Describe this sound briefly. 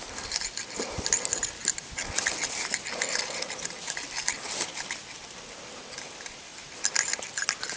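Hands untying a thin cord on a bear-bag line: faint rustling with scattered small clicks.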